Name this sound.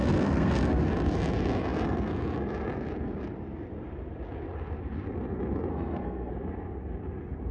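jet aircraft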